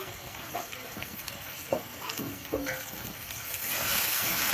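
A metal spatula scrapes and taps around an iron karahi as spice paste fries in oil. About four seconds in, a loud sizzle starts as a little water goes into the frying masala.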